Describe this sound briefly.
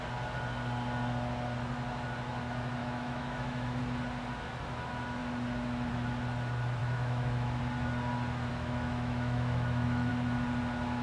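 A steady low hum with faint higher whining tones above it.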